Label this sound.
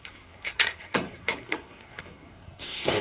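cordless driver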